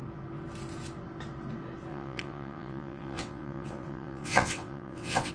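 Kitchen knife slicing celery stalks on a wooden cutting board: three sharp chops in the last two seconds, after quieter handling of the stalks.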